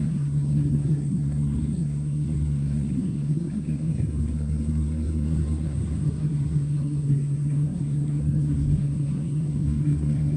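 Diesel engine of a John Deere tracked forestry swing machine running steadily as the machine slews its boom, a steady low hum.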